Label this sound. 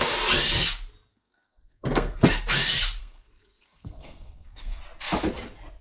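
cordless drill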